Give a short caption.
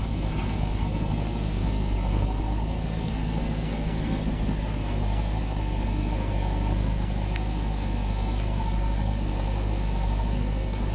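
Four-cylinder diesel of a Mahindra Arjun 555 DI tractor and a JCB backhoe loader's engine running steadily together.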